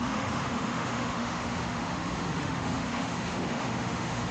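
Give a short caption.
Demolition excavator's diesel engine running steadily while its grab works rubble over a steel skip, with debris clattering.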